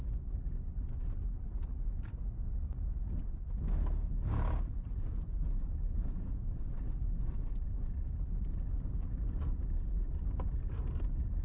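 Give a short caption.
Car on the move: a steady low rumble of road and engine noise.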